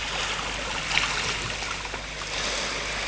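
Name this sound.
water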